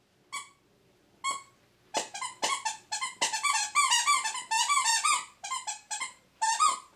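A dog's squeaky toy squeaking over and over as it is chewed: two single squeaks, then a quick run of squeaks lasting about five seconds.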